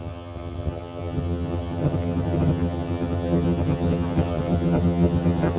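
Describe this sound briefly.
Wind buffeting the microphone.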